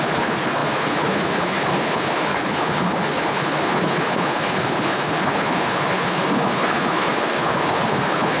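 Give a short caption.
Steady, loud workshop machinery noise, an even rushing hiss with no distinct strokes standing out.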